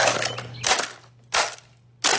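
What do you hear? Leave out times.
A golf club repeatedly smashing a plastic Proctor Silex drip coffee maker on concrete.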